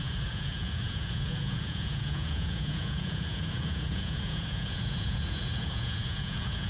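Wind buffeting the microphone outdoors: a steady, flickering low rumble with a constant hiss above it.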